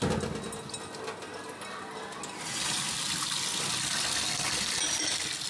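Water from a kitchen tap running into a stainless-steel sink. The hiss grows louder about halfway through as the stream splashes into a strainer bowl held under it. A few sharp clicks near the end.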